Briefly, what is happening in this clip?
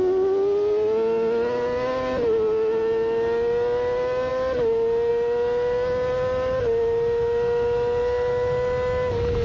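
600cc supersport race motorcycle engine at high revs, heard from beside its exhaust silencer.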